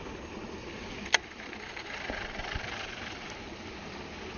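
Steady rush of a small creek inflow spilling over rocks into a lake, with one sharp click about a second in.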